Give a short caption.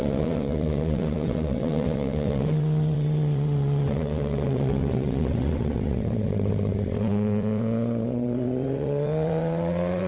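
Suzuki GSX-R 1000's inline-four engine under way.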